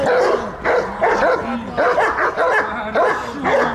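Dog barking and yelping in quick, loud, repeated calls, about three a second.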